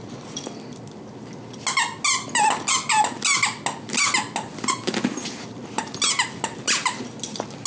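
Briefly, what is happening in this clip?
Plush squeaky dog toy squeaking again and again as a Chihuahua bites and chews it.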